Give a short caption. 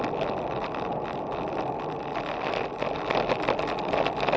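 Wind rushing over a bike-mounted camera's microphone.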